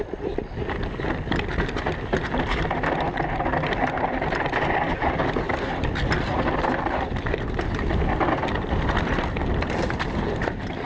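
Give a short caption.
Santa Cruz V10 downhill mountain bike descending a rough dirt trail: tyres rolling over dirt and dry leaves, the frame and parts rattling and clattering with many sharp knocks, over a steady rush of wind.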